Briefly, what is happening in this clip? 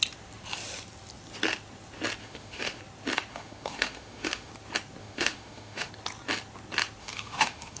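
Close-miked crunching of dry sesame seeds and buckwheat as they are chewed.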